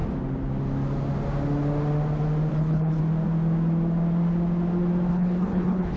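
Nissan S13 Silvia's turbocharged SR20DET four-cylinder heard from inside the cabin, driving at steady revs with road noise under it. The engine note dips briefly at the start, then holds steady.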